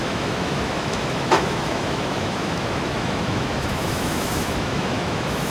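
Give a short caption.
Bacon sizzling in a frying pan on a camp stove: a steady hiss with scattered pops and the clicks of metal tongs against the pan.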